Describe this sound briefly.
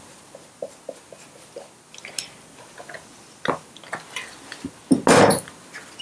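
Hand work on a Citroën 2CV flat-twin engine: scattered clicks and knocks as a screwdriver takes out a last screw and the sheet-metal cooling shroud is worked loose.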